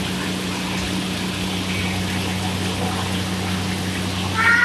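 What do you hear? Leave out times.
Steady low hum with water trickling from a rock-wall waterfall into a fish pond.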